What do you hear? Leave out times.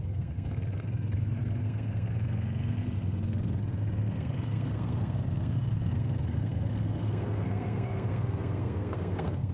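ATV (quad bike) engine running with a steady low drone as the quad is ridden.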